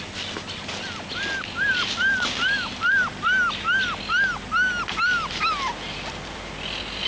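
Puppy whining: a run of about a dozen short cries, each rising and falling in pitch, coming two or three a second for about four seconds, then stopping.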